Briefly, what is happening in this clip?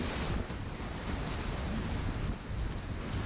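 Loud whitewater rapids rushing and breaking around a kayak, with waves splashing over the bow and wind buffeting the microphone.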